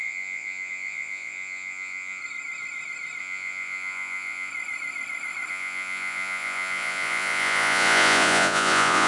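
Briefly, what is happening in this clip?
A high, rapidly pulsing warning tone from the station's train-approaching alert.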